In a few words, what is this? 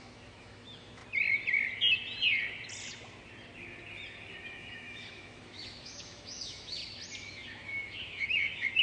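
bird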